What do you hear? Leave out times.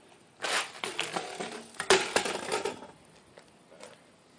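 BMX bike crashing onto concrete as the rider bails.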